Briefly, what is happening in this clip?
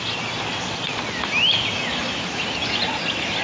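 Songbirds singing in repeated runs of high, down-slurred chirps.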